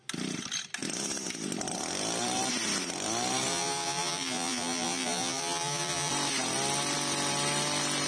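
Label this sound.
brush cutter engine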